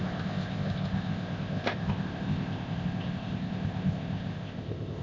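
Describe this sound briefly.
Whole chicken deep-frying in hot oil.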